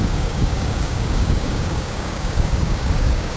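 Wind buffeting the microphone in an irregular low rumble, over a steady rushing hiss of running water.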